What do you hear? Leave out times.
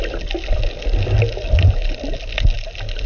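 Muffled water sloshing and gurgling.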